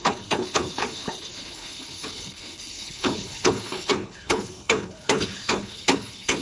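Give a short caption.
Hammer striking steel formwork panels and their fittings as the formwork is stripped from the concrete.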